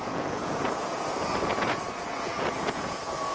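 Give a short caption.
A distant engine drone whose pitch falls slowly and steadily, as a motor passes, with several sharp clicks over it.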